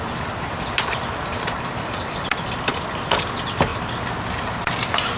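A few light, sharp metal clicks as a hinge pin tool is handled and fitted onto the hinge pin of a Mercruiser sterndrive, over a faint steady background.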